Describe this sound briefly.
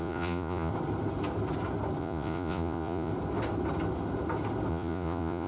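Hoover VTV581NC vented tumble dryer running: a steady drone of the motor and drum, with irregular light clicks and knocks as the clothes tumble inside.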